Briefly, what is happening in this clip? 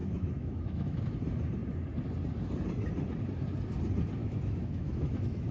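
Double-stack container well cars of an intermodal freight train rolling past steadily, their wheels running over the rails.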